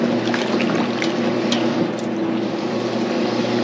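Boat-lift motor running with a steady hum, with a few light ticks in the first two seconds.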